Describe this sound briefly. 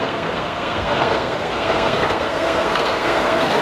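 Kintetsu 8600-series and 8400-series electric train running through the station, wheels clacking over the rail joints.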